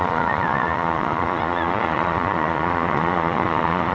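Airbus A380-861's four Engine Alliance GP7270 turbofans on final approach with landing gear down: a steady jet rumble with a faint whine.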